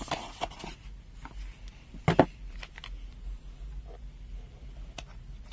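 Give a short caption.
Paper and a cardboard box being handled: rustling and scraping.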